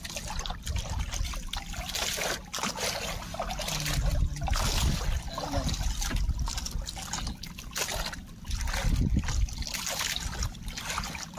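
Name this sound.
water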